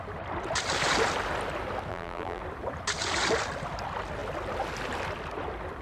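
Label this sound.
water splashing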